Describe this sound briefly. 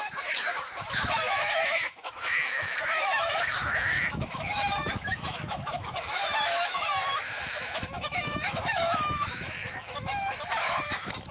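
Chicken squawking and clucking loudly and almost without pause, agitated calls while it fights an owl.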